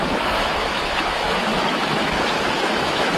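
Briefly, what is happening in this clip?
Shallow, rocky river riffle: a steady rush of water flowing over stones.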